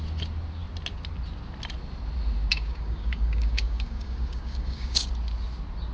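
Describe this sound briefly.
Irregular light metal clinks and taps of a half-inch ratchet and 17 mm socket being fitted onto a motorcycle engine's oil drain plug, over a steady low rumble.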